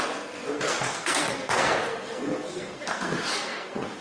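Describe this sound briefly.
Clunks and knocks of a microphone stand being handled and adjusted, with people talking quietly in the room.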